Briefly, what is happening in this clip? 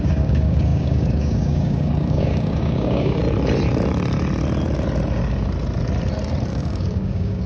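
Heavy touring motorcycles riding past one after another, their engines running loud and steady, swelling and fading as each group goes by.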